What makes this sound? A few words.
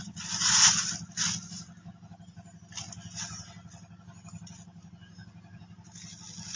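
plastic bag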